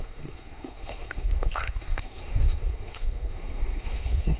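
Light water sloshing in a shallow creek as a hand moves in the water, with a low rumble and a few faint clicks from handling gear.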